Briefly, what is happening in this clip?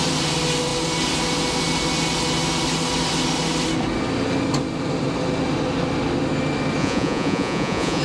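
Circular sawmill running with a new 56-inch B. H. Payne inserted-tooth blade, its drive giving a steady drone.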